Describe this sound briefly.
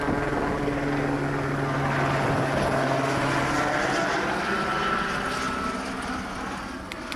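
Helicopter passing overhead.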